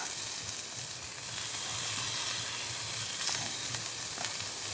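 Chopped bacon sizzling in a skillet on top of a wood stove: a steady frying sizzle that starts abruptly and cuts off just before the end.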